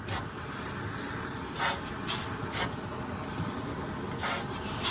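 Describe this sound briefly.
1895 Hornsby-Akroyd hot-bulb paraffin engine being started by hand and turning slowly, a steady rush with scattered clicks.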